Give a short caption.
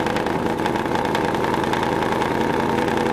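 Twin-turbocharged 5.2-litre V8 of a 2020 Shelby GT500 running steadily at low revs, its pitch rising and falling a little.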